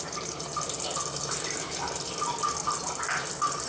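Thick rajma curry simmering in the pan, its bubbles popping in short, irregular plops over a low steady hum, with one sharper tick a little past three seconds in.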